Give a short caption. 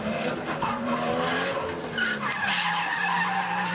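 Drift car's engine revving up and down over and over as it slides sideways, with the rear tyres spinning and skidding on the tarmac.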